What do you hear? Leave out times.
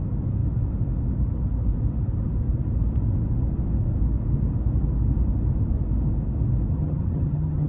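Car driving at a steady speed: an even low rumble of engine and tyre noise.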